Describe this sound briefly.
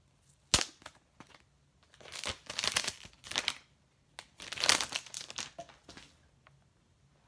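Plastic wrapping on an iPhone 11 Pro Max retail box being torn and crumpled as the box is unwrapped.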